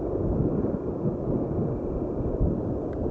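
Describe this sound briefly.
Steady low rumble of distant freight trains heard across a valley, mixed with wind buffeting the microphone.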